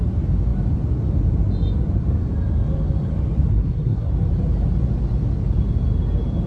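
Steady low rumble of a car in slow, stop-and-go traffic, heard from inside the cabin. Two faint, brief high tones come through, about one and a half seconds in and again near the end.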